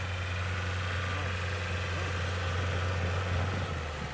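Off-road 4x4's engine running steadily with a low hum that eases off about four seconds in.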